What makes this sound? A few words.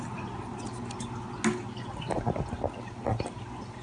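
paper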